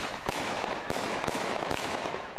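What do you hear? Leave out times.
Small consumer firework battery (cake) firing.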